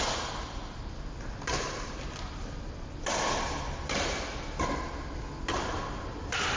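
Badminton rackets striking the shuttlecock in a rally: sharp smacks roughly once a second, seven in all, each echoing in a large hard-walled hall.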